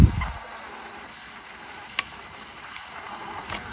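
Mostly quiet, with a low handling rumble at the start and a single sharp plastic click about two seconds in. This is fingers pressing on the running tape transport of a Sony WM-FX45 Walkman to load its new drive belt.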